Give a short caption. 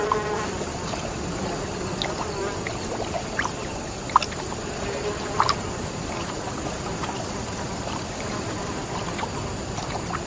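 A flying insect buzzing in a steady hum that swoops up and down in pitch a couple of times.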